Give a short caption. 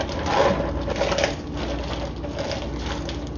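A zip-top plastic bag crinkling and rustling as it is squeezed and shaken out over a glass mixing bowl, in faint irregular crackles.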